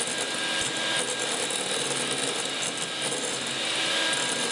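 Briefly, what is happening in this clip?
1980s Gorenje MGA M202 electric hand mixer running at a steady speed, its motor giving a steady whine as the twin beaters whip cream in a glass bowl.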